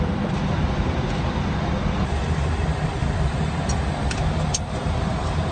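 Steady low rumble of an Airbus airliner's flight deck on the ground, with its systems and ventilation running. A brief steady tone sounds at the start, and a few light clicks come about halfway through.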